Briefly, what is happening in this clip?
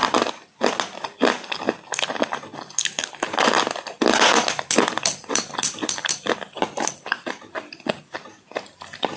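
Slate pencils being bitten and chewed.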